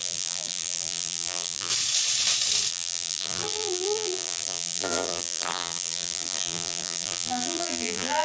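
Tripe sizzling as it dry-fries in a pot over a gas flame, a steady high crackle, with a few sharp knocks through it.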